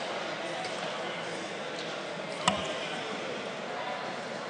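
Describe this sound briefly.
Indistinct murmur of many people talking at once in a large, full legislative chamber.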